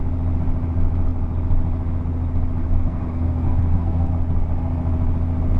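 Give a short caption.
John Deere 4755 tractor's diesel engine running steadily under load while pulling a five-furrow reversible plough, heard from inside the cab.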